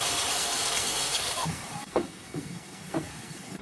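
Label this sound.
power tool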